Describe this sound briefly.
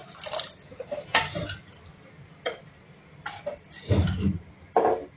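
Metal spoon clinking and scraping against a cooking pot of chickpea curry, with a little splashing, as water is added and stirred in. A string of irregular light knocks.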